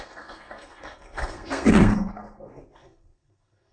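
Microphone handling noise: a run of light taps and knocks, then a loud, heavy thud with rustling about two seconds in, as the microphone is fitted or adjusted.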